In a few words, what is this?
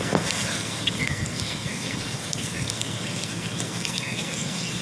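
puppy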